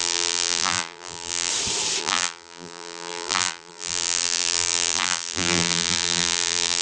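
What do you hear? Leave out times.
Pine frame strips and boards handled and knocked together on a wooden workbench: a run of sharp wooden clacks and taps.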